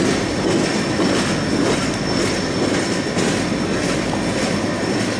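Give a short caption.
Freight train of tank cars rolling past.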